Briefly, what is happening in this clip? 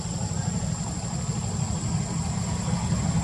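A steady low rumble runs throughout, with a constant thin high-pitched whine above it.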